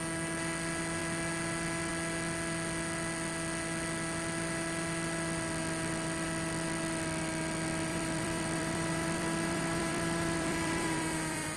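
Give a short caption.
Electric motor and propeller of a Tek Sumo foam flying wing running in flight, heard from a camera on the wing: a steady whine over rushing wind.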